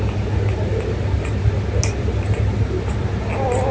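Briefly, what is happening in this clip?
Week-old newborn puppies whimpering: two thin, wavering cries.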